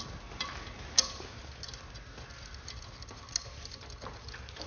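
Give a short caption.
Handling clicks and metallic knocks as a Cold Steel Finn Wolf folding knife is fitted and clamped into a metal impact-test fixture: a handful of sharp clicks.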